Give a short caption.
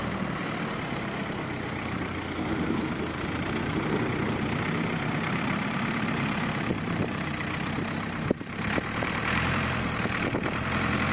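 Ford 555C backhoe's Ford industrial diesel engine running as the machine pushes snow with its front loader bucket, the engine note shifting as the load changes.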